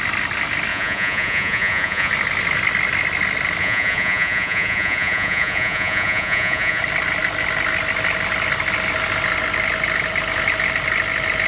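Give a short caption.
Chevrolet 2500's 6.5-litre turbo diesel V8 idling steadily, with a steady high whine running over the engine sound.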